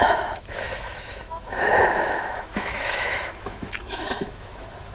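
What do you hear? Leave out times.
A person breathing hard and sniffing close to a clip-on microphone.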